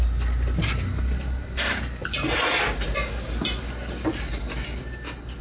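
Eating sounds of a man eating rice by hand: scattered wet mouth clicks and lip smacks while chewing, with a louder, longer smack around two and a half seconds in as he takes a mouthful.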